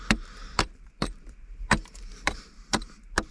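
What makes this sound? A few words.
impacts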